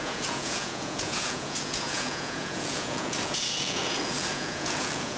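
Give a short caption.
A D51 ring rolling machine runs as it rolls a red-hot metal ring, giving a loud, steady mechanical noise. Brief high squeals come and go over it.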